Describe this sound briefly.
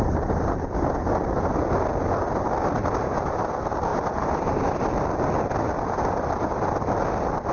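Motorcycle riding at a steady speed.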